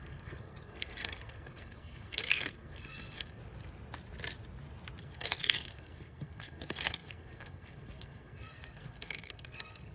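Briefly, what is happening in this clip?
A large tortoise biting and chewing a prickly pear cactus pad.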